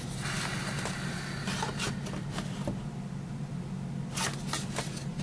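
Hands handling a cardstock paper box: soft paper rustling and sliding with a few small taps and clicks, over a steady low hum.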